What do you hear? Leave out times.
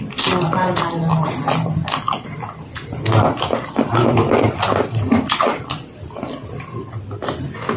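A person eating spicy noodles and a chicken leg close to the microphone: chewing with many short wet smacks and clicks of the mouth, quiet overall.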